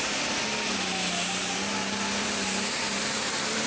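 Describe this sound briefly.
International 1586 Pro Farm pulling tractor's turbocharged diesel running flat out under load down the pulling track.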